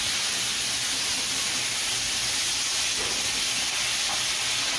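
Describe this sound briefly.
Chicken pieces sizzling on an indoor electric grill: a steady hiss with a low hum underneath.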